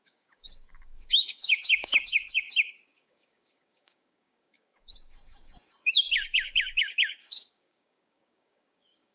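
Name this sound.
songbird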